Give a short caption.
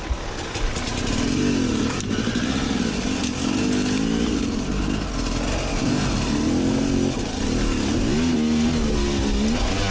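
Sherco enduro motorcycle engine revving up and down in short repeated bursts as it is ridden slowly over rocks and through brush.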